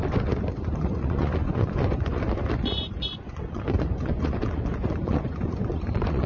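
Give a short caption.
Hooves of two harness horses clattering on tarmac at speed, a rapid, continuous beat as they pull sulkies, over the steady road and running noise of the car keeping pace alongside.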